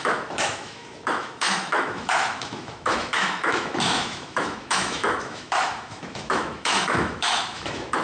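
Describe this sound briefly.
Table tennis rally.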